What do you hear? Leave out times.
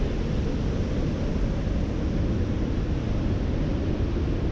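Steady rushing of water pouring over a low dam spillway and churning into the pool below, a constant deep roar with no breaks.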